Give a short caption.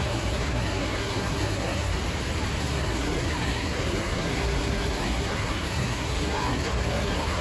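Steady rush of water cascading down artificial rock waterfalls into a pool, with a crowd's chatter in the background.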